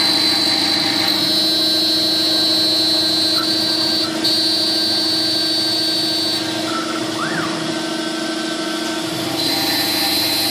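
CNC router spindle running steadily while a 20-degree engraving bit cuts into a composite name plate, a loud hum with cutting noise. Higher whining tones come and go and shift in pitch as the head moves along the lettering.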